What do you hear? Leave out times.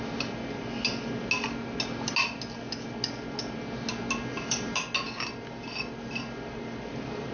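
A metal knife scraping and tapping against the inside of a glass mixing bowl, knocking crumb topping out.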